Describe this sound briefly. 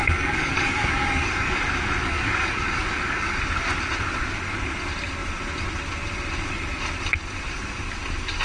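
Steady wind rush and low road rumble from a camera riding on a moving vehicle, with scattered sharp knocks as it jolts over bumps and potholes.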